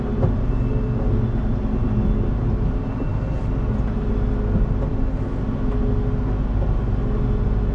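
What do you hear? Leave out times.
Farm machine's diesel engine idling steadily, with scattered light metallic clanks and knocks as equipment is hitched up.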